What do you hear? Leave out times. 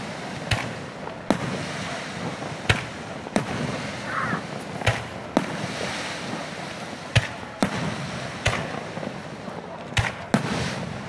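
Aerial fireworks display.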